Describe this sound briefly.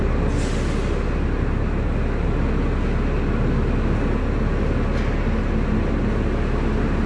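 Overhead gantry crane hoist running steadily as it lifts a steel manhole casting mould, within a loud, constant machinery din with a low hum.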